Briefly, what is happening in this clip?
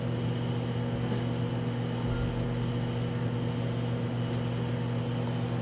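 A steady low machine hum with no change in level, and a few faint ticks and rustles from hands pulling kitchen string off a roast on a wooden cutting board.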